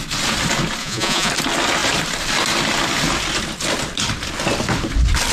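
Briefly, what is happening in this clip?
Rummaging through cardboard boxes of mixed items: cardboard and plastic rustling and crinkling, with light clicks and knocks of objects being handled.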